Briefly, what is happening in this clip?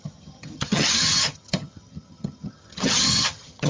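Cordless drill-driver with a screwdriver bit backing out the housing screws of a Makita BDF456 drill.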